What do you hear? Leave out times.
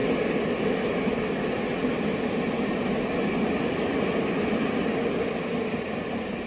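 Freight train of loaded open coal wagons behind an electric locomotive approaching and passing, its rumble growing steadily louder.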